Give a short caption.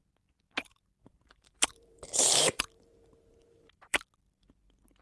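Eating sounds of a person eating an ice cream cone.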